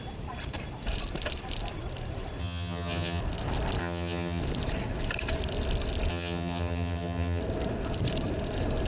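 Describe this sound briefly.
Bike-share bicycle riding on city pavement: wind rumbling on the bike-mounted microphone and tyre and road noise, with scattered rattles and clicks from the bike.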